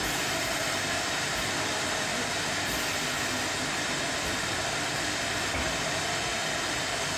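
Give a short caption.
Jam jar production line machinery running, with conveyors and a filling machine making a steady, even noise.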